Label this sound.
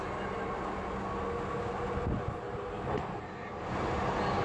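train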